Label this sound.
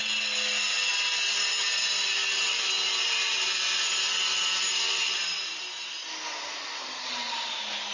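stone cutter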